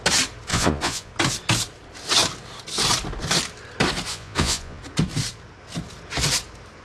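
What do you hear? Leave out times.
Stiff-bristled hand brush scrubbing and sweeping dirt off the bare floor of a golf cart in quick, irregular strokes, with an occasional knock.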